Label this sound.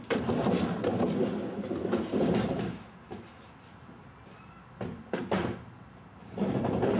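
skateboard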